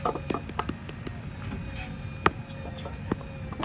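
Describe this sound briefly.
Irregular knocks and slaps of hand brick-molding: wet clay is thrown into a wooden brick mold and the bricks are turned out onto sandy ground.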